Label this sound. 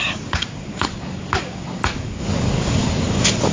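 hammering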